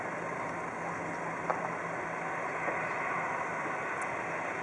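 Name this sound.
jet engine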